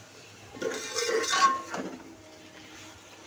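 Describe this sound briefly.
A metal spoon stirring and scraping spiced meat around a large aluminium pot as it fries.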